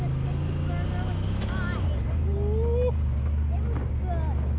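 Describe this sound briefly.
Honda Talon side-by-side's parallel-twin engine running under way, its revs rising and falling several times as it is driven.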